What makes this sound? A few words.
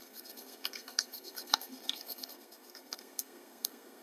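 dry transfer burnishing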